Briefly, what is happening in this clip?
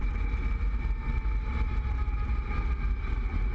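Cobra roadster driving along an open road with its top down: the engine running at a steady cruise, its pitch rising and falling gently as the speed changes, under heavy wind rush on the microphone.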